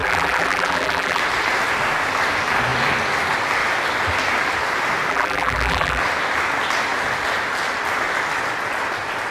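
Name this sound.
applause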